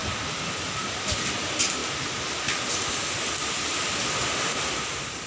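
Strong dust-storm wind blowing steadily as a dense rushing noise, with a few brief sharp clicks or rattles in the first three seconds.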